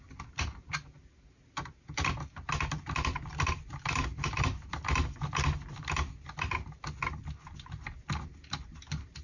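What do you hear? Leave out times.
Hands fitting a 2.5-inch SSD into a metal drive caddy.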